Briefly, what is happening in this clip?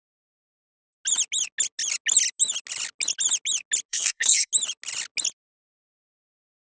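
Hamster squeaking.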